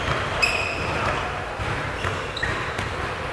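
Ball bouncing and thudding during an indoor team ball game, with a sharp smack about half a second in and several short high squeaks.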